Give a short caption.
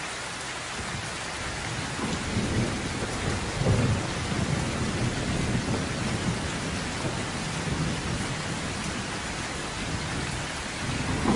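Heavy rain falling steadily on a metal roof.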